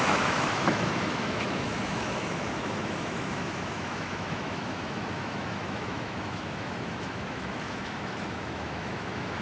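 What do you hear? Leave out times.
Steady city road traffic: a continuous wash of passing vehicles.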